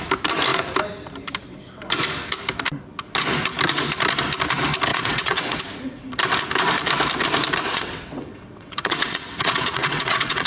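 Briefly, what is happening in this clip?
Rapid metallic clicking and ratcheting from a Quaife QKE9E sequential gearbox's selector mechanism as it is worked through the gears with a test lever.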